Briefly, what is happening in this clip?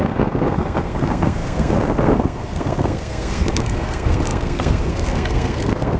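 Wind buffeting a chest-mounted GoPro's microphone as a road bike descends at speed: a loud, steady rumble, broken by scattered short knocks.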